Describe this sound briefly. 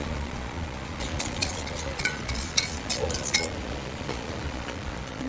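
Metal utensils clinking.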